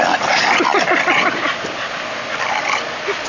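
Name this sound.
dog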